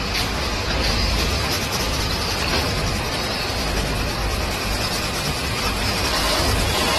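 Coloured pencil scratching across drawing paper in short shading strokes, faint, with a few sharper scrapes and a louder run of scratching near the end.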